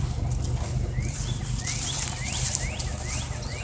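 A bird calling, a run of about six quick rising chirps about a second in through near the end, over a steady low rumble.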